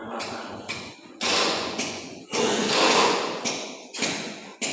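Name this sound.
thuds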